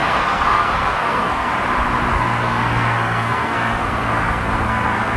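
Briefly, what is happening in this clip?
Steady traffic noise from vehicles on a freeway.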